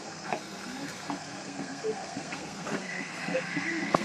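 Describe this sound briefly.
Outdoor ambience: a steady hiss with faint, indistinct voices and scattered small clicks.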